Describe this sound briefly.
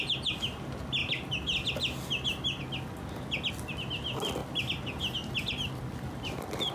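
A flock of eleven-day-old broiler chicks peeping continuously in quick runs of short, high notes.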